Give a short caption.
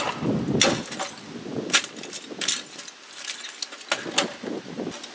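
Baseball bat striking a CRT monitor again and again: sharp impacts with breaking, clinking glass as the thick screen glass shatters.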